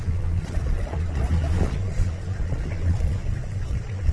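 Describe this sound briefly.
Low, steady rumble of a boat's engine running, with wind noise on the microphone.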